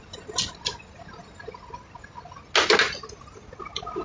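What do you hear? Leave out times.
Scattered small clicks and ticks of hand work on an alternator's carbon-brush holder and brush lead held in a bench vise.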